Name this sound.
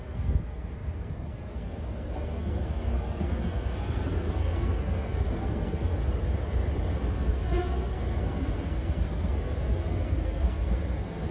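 train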